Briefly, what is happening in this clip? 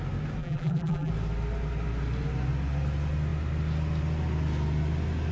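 Case Puma 155 tractor's six-cylinder diesel engine pulling a seedbed cultivator through the soil.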